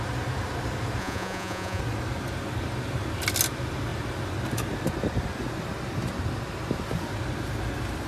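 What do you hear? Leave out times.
Steady cabin noise inside a 2009 Nissan Tiida: the air conditioning blowing cold air from the dashboard vents over the car's low running rumble. A few light clicks come through.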